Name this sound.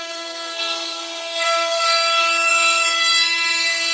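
CNC mill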